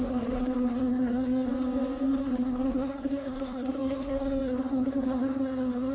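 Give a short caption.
Bees buzzing inside a hollow tree trunk: a steady, low, many-winged hum whose pitch wavers slightly.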